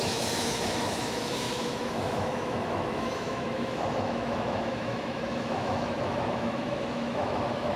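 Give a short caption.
Shinkansen N700A train pulling out past the platform, gathering speed.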